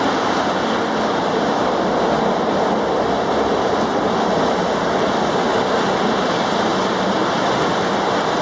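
Heavy rain hissing steadily, mixed with the fading roar of a Citilink Airbus A320's jet engines and the spray from its wheels as it slows on a flooded runway after landing. The sound cuts off suddenly just before the end.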